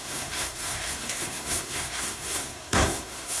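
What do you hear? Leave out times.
Wooden rolling pin with rotating handles rolled back and forth over dough on a table: a rubbing rumble with a knock at each stroke.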